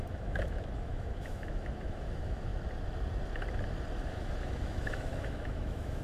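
Steady low rumble of a motorcycle on the move: the engine running under wind noise on the microphone.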